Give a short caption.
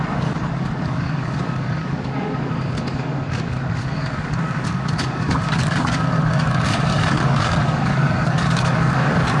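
Small gasoline engine running steadily under load while tall grass and brush are cut, with frequent crackling and snapping of stalks and sticks.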